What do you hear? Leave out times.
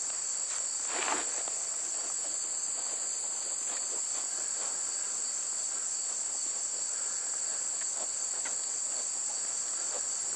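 Steady, high-pitched chorus of insects, with a fine pulsing texture.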